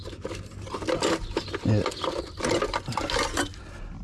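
Spare tractor parts being rummaged in a box: tail-light lenses and fittings clinking and knocking against each other, with plastic wrapping rustling. The sharpest clinks come about a second in and again near the three-second mark.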